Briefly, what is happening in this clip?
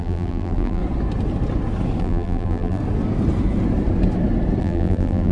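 Steady low rumble of a four-wheel drive's engine and tyres as it crawls over the loose rocks of a dry river crossing, heard from inside the cabin.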